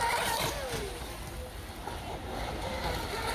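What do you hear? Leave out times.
Radio-controlled speedboat running on the water, its motor whining over hull spray.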